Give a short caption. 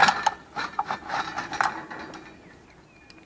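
Irregular mechanical clicking and scraping in short clusters, with quiet pauses between.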